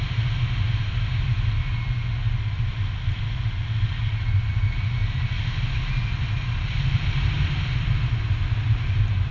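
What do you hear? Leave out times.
Wind buffeting an action camera's microphone in flight under a tandem paraglider: a steady low rumble with an airy hiss over it.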